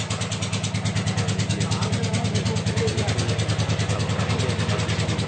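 An engine running steadily at an even, rapid beat.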